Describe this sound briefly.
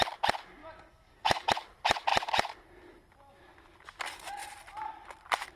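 Airsoft rifle firing in short full-auto bursts.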